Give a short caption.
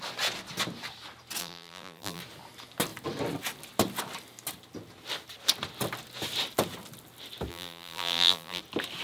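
A large sheet of OSB being handled and lowered onto foam floor insulation: irregular knocks, scrapes and rustles.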